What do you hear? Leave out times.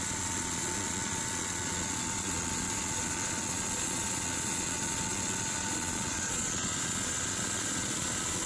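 Rotary tattoo machine running steadily, a continuous electric hum made of several even tones, as the needle works ink into skin. The hum shifts slightly in pitch a few times.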